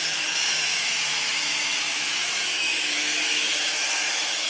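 Miniature remote-control helicopter flying: its small electric motors and spinning rotor blades give a steady high whine over a low hum as it hovers.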